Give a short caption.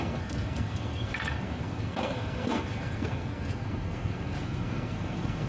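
Busy roadside market ambience: a steady hum of traffic and activity.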